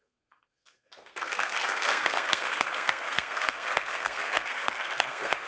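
Audience applauding: a room full of people clapping, starting about a second in after a brief hush and going on steadily.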